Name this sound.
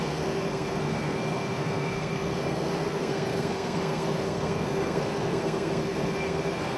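jet engine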